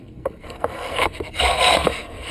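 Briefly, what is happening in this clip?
Helmet-mounted camera scraping and knocking against the rock face as the climber moves up tight against the wall.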